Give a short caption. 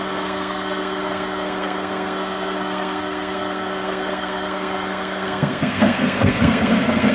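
QIDI X-Smart3 3D printer running.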